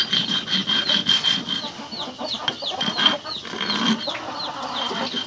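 Cut edge of a metal mesh sheet rasped back and forth on a sharpening stone, a run of scraping strokes that dull the sharp edge. Chickens peep throughout, about two short high falling peeps a second.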